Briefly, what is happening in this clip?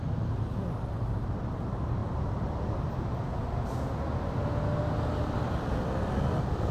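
Busy multi-lane road traffic with cars, pickups and motorbikes passing close by as a steady engine rumble.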